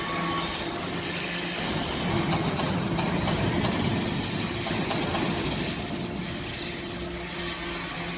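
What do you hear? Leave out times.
SBJ-360 hydraulic metal-chip briquetting press line running: a steady low hum from the press's hydraulic power unit under the scraping rattle of metal chips on the feed conveyor.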